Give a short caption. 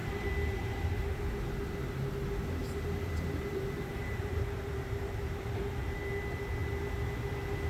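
Tempe Streetcar, a modern electric tram, running along its track, heard from inside the passenger cabin: a steady low rumble with a constant hum over it.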